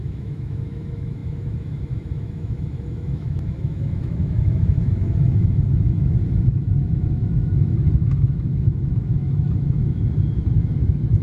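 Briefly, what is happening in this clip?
Boeing 777's jet engines heard from inside the cabin over the wing.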